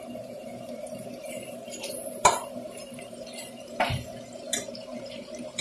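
Metal utensil stirring vegetables in a stainless steel pan, giving a handful of sharp clinks and scrapes against the pan, more of them near the end, over a steady faint hum.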